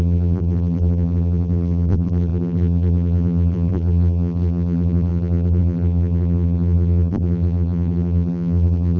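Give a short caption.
Strong wind rumbling over the microphone, with a steady faint hum underneath.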